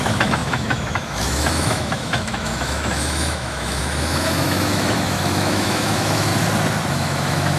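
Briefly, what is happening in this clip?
1998 Dresser TD15E crawler dozer's diesel engine running as the machine drives over gravel, with clatter from its steel tracks.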